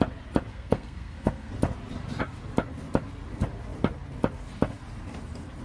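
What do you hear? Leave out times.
Cleaver chopping roast pork on a wooden block.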